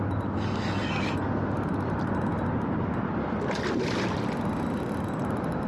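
Steady wind noise on the microphone mixed with water lapping and sloshing against a kayak, with a brief louder noise about three and a half seconds in.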